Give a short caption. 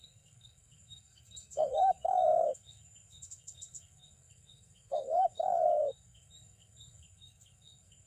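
Spotted dove cooing.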